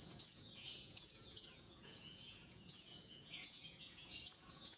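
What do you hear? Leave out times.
Female white-eye (pleci) calling insistently for a male.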